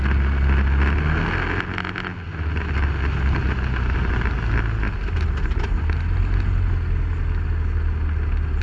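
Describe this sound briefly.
Off-road vehicle running along a dirt trail, a steady engine note under a heavy low rumble.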